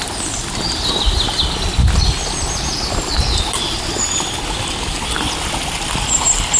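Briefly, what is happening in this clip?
Small birds chirping in bare woodland.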